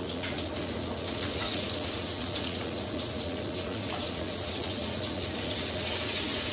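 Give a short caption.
Kitchen tap running steadily into the sink as water spinach is washed, with a few light knife taps on a cutting board.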